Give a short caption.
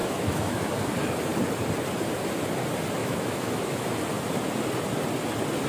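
Steady rushing of water flowing through a concrete channel and over a small spillway.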